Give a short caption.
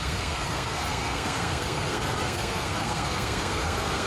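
Steady rushing of a creek running high after rain, growing slightly louder as the trail nears the water, with a low rumble underneath.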